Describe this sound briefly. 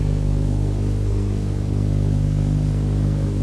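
Steady electrical hum with a stack of evenly spaced overtones under a constant hiss: the noise of an old videotape transfer, with no game sounds standing out.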